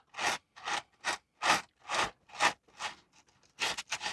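Small piece of sandpaper rubbed by hand on a plastic cab floor in short back-and-forth scratchy strokes, about two a second, with a brief pause about three seconds in. The plastic around a crack is being roughed up to key it for a repair.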